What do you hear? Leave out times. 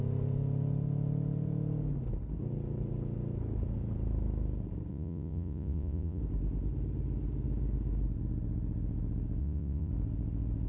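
Motorcycle engine running on the move, the pitch sagging and recovering through gear changes.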